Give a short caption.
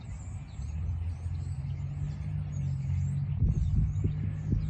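Small birds chirping in many short, high calls throughout, over a low steady hum.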